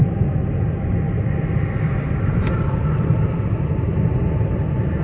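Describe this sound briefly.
Chevrolet Spin 1.2 cruising at highway speed: a steady low rumble of engine and road noise with tyre hiss, and a couple of brief clicks.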